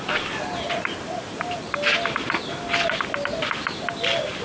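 Birds calling: many quick, sharp chirps with a few short, lower notes among them, faint.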